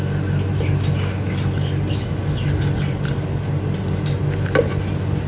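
A steady low hum with faint handling noise as thick cream is squeezed from a carton into a plastic blender jar, and two short sharp clicks near the end.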